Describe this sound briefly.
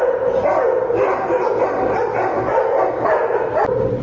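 Many kennel dogs barking at once in their wire cages, a loud, unbroken din of overlapping barks.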